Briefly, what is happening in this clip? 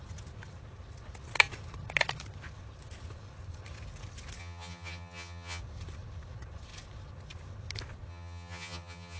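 Scissors cutting cardboard and stiff cardboard pieces being handled, heard as scattered sharp clicks, snips and scrapes over a low steady background rumble.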